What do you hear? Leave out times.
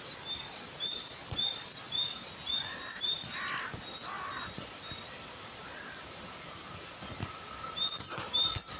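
A small bird singing a short two-note phrase, repeated quickly in two bouts.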